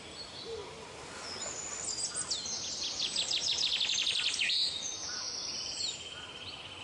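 Songbirds singing: overlapping high whistled phrases, then a rapid trill that builds to the loudest point about four and a half seconds in, followed by a lower, steadier trill that fades before the end.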